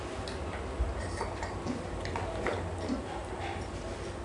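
Light, scattered clicks and taps of a metal fork against a plate while eating, over a low steady hum.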